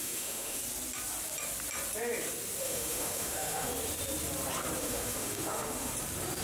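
Dosa sizzling on a hot flat griddle, a steady frying hiss, while a metal spatula scrapes and spreads masala paste over its cheese topping, with a few short scrapes and clicks.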